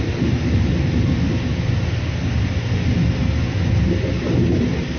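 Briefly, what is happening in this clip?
Jet airliner engines rumbling steadily, with a hiss above the low rumble.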